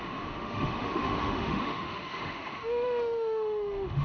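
Sea water splashing and washing, a steady rush of noise. About three seconds in, a held, slightly falling tone lasts about a second.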